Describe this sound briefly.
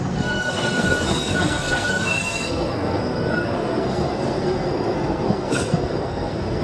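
A tram running round a tight turning loop, its wheels squealing on the curve in several on-and-off high tones over the steady rumble of wheels on rail.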